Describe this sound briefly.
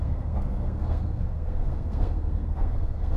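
KiHa 48 500-series diesel railcar running along the line: a steady underfloor diesel engine drone with scattered clicks and knocks of the wheels over rail joints.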